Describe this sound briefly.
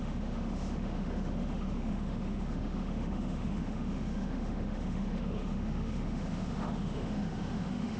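Cabin sound of a MAN NL202 city bus under way: steady diesel engine drone and road noise.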